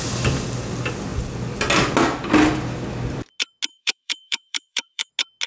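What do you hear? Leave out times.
Basket of wings lowered into a stainless electric deep fryer: a brief hiss of frying in the oil and metal clanks of the basket handle and lid.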